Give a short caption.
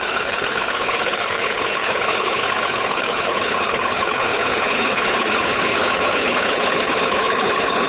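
Tractor engine running hard.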